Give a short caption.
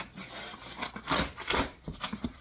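Cardboard shipping box opened by hand: packing tape torn off and the flaps pulled open. There are a few sharp cardboard rips and thumps.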